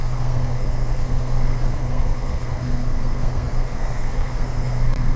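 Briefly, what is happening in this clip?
Beechcraft G58 Baron's two six-cylinder piston engines and propellers running steadily in flight, heard inside the cabin as a steady low hum under rushing air noise.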